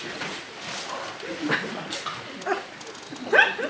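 A person's voice making short wordless sounds, with a brief rising cry about three and a half seconds in.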